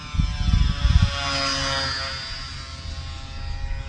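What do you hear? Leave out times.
Buzz of a HobbyZone UMX Sport Cub S micro RC plane's small geared electric motor and propeller, rising and falling in pitch throughout.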